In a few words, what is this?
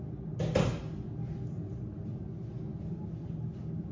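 door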